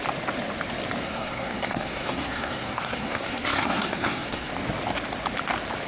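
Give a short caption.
River fish deep-frying in hot oil: a steady sizzle with frequent small crackles and pops as the fish fries crisp.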